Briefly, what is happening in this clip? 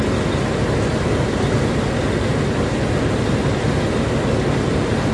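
Mercedes-Benz O500U city bus's diesel engine running steadily, heard from inside the passenger cabin as a constant low rumble.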